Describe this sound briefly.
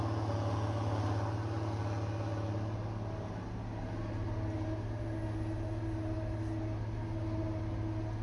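New Idea Uni-System combine running steadily, a loud, even engine and machinery drone with a constant hum.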